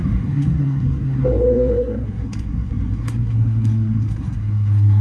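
Steady low rumble inside the cabin of a Boeing 737-700, with a single cabin chime about one and a half seconds in and a few light clicks. A steady low hum grows louder near the end.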